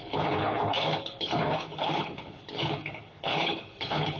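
A slotted steel ladle stirring and scraping undissolved sugar and water across the bottom of an aluminium kadai, in a gritty scrape of about two strokes a second.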